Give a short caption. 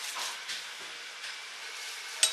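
Butcher's knife cutting and scraping along a side of pork ribs.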